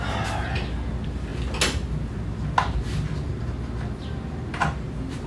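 Hands working in a pickup's engine bay: a soft rattle near the start, then three light, sharp clicks spaced a second or two apart.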